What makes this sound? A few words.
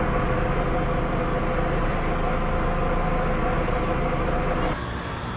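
machine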